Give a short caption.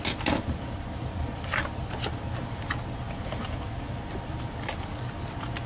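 Handling noise from a paper card and a plastic binder pocket: soft rustling and a few light clicks and taps, over a steady low hum.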